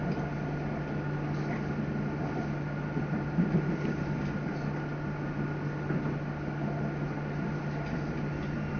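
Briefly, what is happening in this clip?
Interior running noise of a moving electric passenger train.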